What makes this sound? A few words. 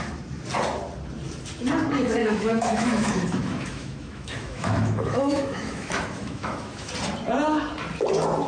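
wheelbarrow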